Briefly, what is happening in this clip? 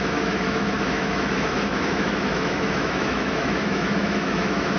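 358-cubic-inch small-block Chevy V8 race engine under load on an engine dyno, running steadily at about 2,800 rpm.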